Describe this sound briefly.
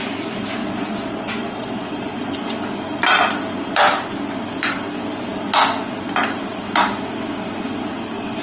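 Utensil clinking and tapping against a frying pan and a ceramic plate as diced fried pineapple is served onto the plate. About a dozen sharp clinks come at uneven intervals.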